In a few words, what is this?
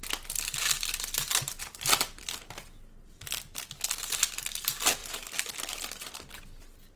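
card pack wrapper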